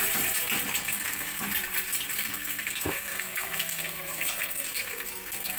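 Hash browns and eggs frying in a pan on a gas stove: a steady crackling sizzle.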